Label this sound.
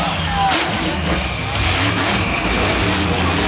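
monster truck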